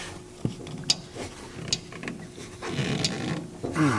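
Handling noise from a rubber air-spring helper bag being twisted by hand onto its base-plate bolt: scattered light clicks, taps and creaks as it turns and is lined up under the frame bracket.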